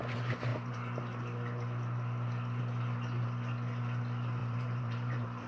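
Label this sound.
hum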